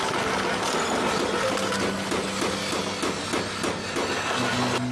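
Hammer strikes in an even rhythm, about three a second, over a steady hum; the strikes stop about four seconds in.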